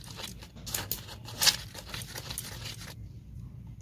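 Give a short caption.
Steel spoon rapidly beating raw eggs with chopped onion and spices in a cup of layered leaves: quick wet scraping with crinkling of the leaves.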